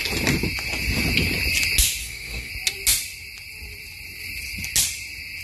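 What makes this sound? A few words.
campfire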